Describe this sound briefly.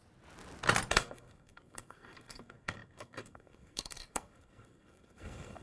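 Steel parts of an M2 .50-calibre heavy machine gun being handled: scattered metallic clicks and clinks.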